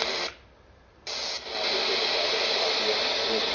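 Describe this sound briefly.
Portable Retekess TR102 radio on medium wave giving a steady hiss of static between stations.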